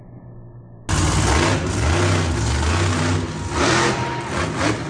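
Monster truck engines running and revving hard, cutting in abruptly about a second in, loud, the pitch surging up and down with each rev. Before that there is only a faint, muffled rumble.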